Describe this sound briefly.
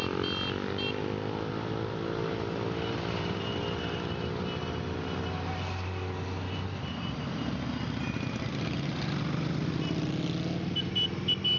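Many motorcycles riding slowly past in a steady stream, their engines running continuously with some pitch changes as bikes go by. Horns beep in short clusters several times throughout.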